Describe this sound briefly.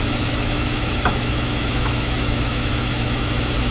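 Diced onion sizzling steadily in hot oil in a frying pan: an even, continuous hiss.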